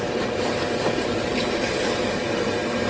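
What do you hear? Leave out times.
Blower fan of a Gemmy airblown inflatable running with a steady hum.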